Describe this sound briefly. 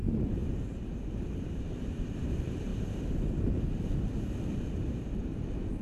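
Steady low rumble of wind buffeting a handheld action camera's microphone in paragliding flight.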